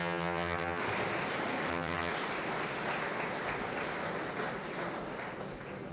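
Audience applauding, the clapping dying away gradually over the last couple of seconds.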